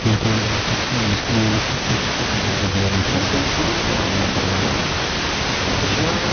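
Heavy hiss from a Blaupunkt car radio on 99.75 MHz FM, picking up the sound carrier of Armenian TV channel R5 by sporadic-E skip. A faint voice comes through in broken fragments under the noise, the sign of a weak long-distance signal.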